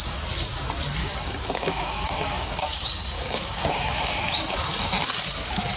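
Baby monkey giving short, high-pitched rising squeaks, three of them in the second half, among a few sharp clicks and a brief rustle.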